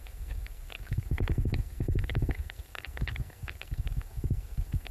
Ilciukai, Lithuania, underwater
river Sventoji. hydrophone at the abandoned watermill
Utenos apskritis, Lietuva, April 2020